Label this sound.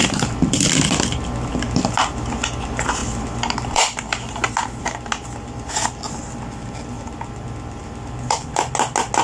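plastic toy packaging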